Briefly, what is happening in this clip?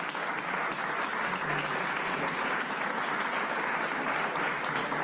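An audience clapping: steady applause made of many overlapping hand claps.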